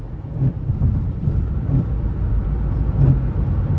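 Inside the cabin of a Chrysler 300 cruising at highway speed on a wet road: a steady low rumble of engine and tyre noise.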